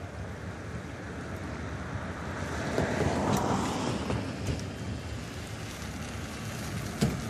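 Distant Atlas V rocket's RD-180 first-stage engine during ascent: a low, noisy rumble that swells about two and a half seconds in, with a few sharp crackles, the loudest near the end.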